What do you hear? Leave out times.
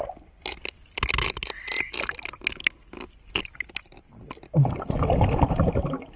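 Scuba diver breathing underwater.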